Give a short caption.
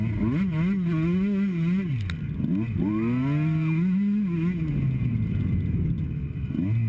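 Two-stroke Kawasaki KX motocross bike being ridden hard, the engine pitch climbing and dropping again and again as the throttle is opened and shut through the turns. Heard from a helmet-mounted camera, with a steady wind rush under the engine.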